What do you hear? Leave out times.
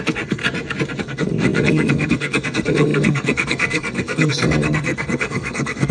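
Scratch-off lottery ticket being scratched, the latex coating rubbed off in fast back-and-forth strokes.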